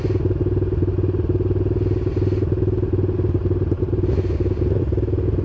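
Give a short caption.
Honda Sonic 150R's single-cylinder engine running at a steady, unchanging note while the motorcycle cruises.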